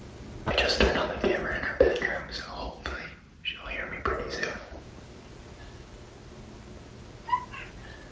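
A man whispering for about four seconds, then a cat's single short meow near the end.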